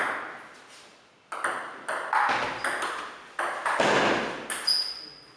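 Table tennis rally: the celluloid ball clicking off rackets and the table, about nine sharp hits at an uneven pace, the loudest about four seconds in. A brief high squeak near the end.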